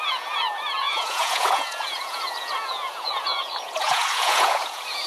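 Many birds calling at once, short chirping calls overlapping throughout. Two louder rushes of noise break through, one about one and a half seconds in and one about four seconds in, the second with a couple of low thuds.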